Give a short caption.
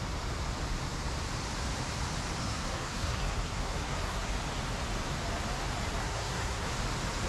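Steady rushing noise with a low, fluttering rumble underneath.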